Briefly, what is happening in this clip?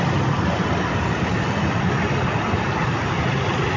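Outdoor background noise with a motor vehicle running nearby.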